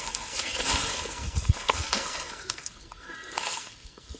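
Dry fallen leaves and undergrowth rustling and crackling as someone in rubber boots climbs a leaf-littered slope, with a few dull footstep knocks about one and a half seconds in.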